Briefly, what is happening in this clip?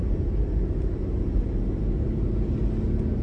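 Engine and road noise heard from inside the cab of a Toyota Land Cruiser Troop Carrier ("Troopy") driving along.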